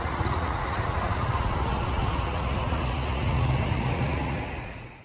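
A motor vehicle's engine idling steadily under outdoor background noise, fading out shortly before the end.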